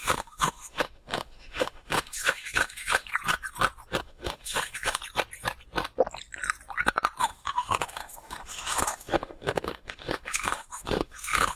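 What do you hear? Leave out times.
Ice being bitten and chewed, close-miked: a rapid, continuous run of sharp crunches and cracks as pieces of frozen ice break between the teeth.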